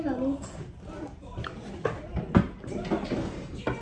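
Soft talking voices with two short knocks, about one and a half and two and a half seconds in, as fruit is picked up off a wooden table.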